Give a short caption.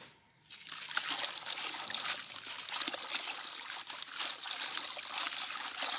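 Soaked sand-cement chunk crumbling between the hands into a bucket of water: gritty crackling with grit and pieces trickling and splashing into the water.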